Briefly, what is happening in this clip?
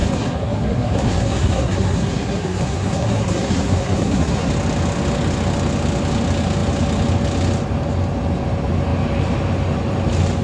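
Solaris Urbino 15 III city bus heard from inside the passenger cabin while driving.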